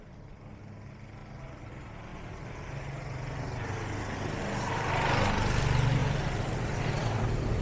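Motorcycle engine approaching along the street, growing steadily louder and loudest near the end as it comes close.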